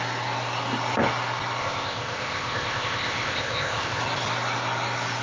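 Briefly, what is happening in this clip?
Electric heat gun blowing steadily, warming the vinyl seat cover so it can be stretched over the contours.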